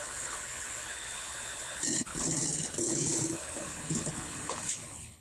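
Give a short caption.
Old-style electric hand mixer running steadily, its beaters churning cream cheese in a glass bowl.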